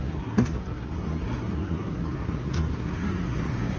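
Ford Ranger Raptor's tailgate latch clicking open once, sharply, about half a second in, with a couple of faint ticks later, over a steady low rumble.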